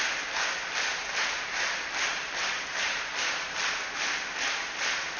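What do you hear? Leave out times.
Concert hall audience applauding.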